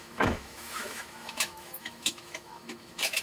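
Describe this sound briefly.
A few sharp clicks and knocks inside a car's cabin.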